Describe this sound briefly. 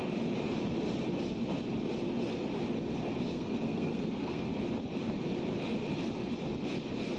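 Indian express passenger train running at speed through a station without stopping, heard from aboard: a loud, steady rumble and rush of the wheels on the rails with a running clatter over the track.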